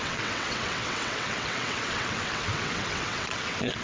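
Big River in flood rushing past a bridge and a half-submerged tree: a steady, even hiss of fast-moving water.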